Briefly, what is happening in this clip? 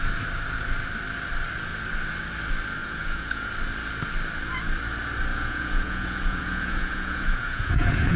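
Open-air noise on a fishing boat, with wind buffeting the microphone.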